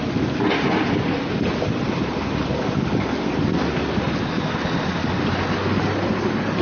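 Steady rushing hiss of running water, with a couple of faint knocks.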